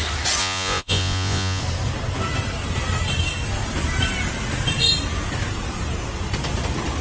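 Busy city street traffic: a steady rumble of cars and motorbikes, with a few short high toots of horns. It starts after a brief break about half a second in.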